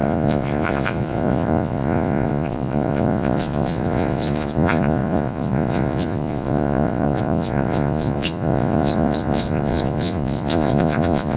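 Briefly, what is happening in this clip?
Kitten purring steadily while it pretends to nurse.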